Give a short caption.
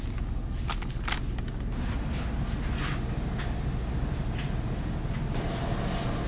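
Steady low hum of a grocery store's cooling equipment, with a few light clicks and knocks from goods and a plastic shopping basket being handled.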